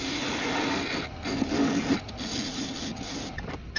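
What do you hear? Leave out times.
Forstner bit in a Jacobs chuck boring into wood spinning slowly on a lathe.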